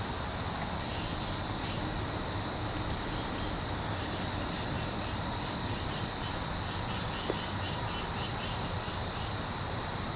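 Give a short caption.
Steady, high trilling of an insect chorus.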